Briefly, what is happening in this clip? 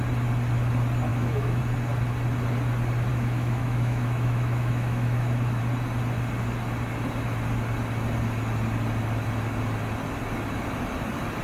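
The ATR 72-600's twin turboprop engines and propellers at takeoff power, heard from the cockpit during lift-off and climb-out: a loud, steady low drone.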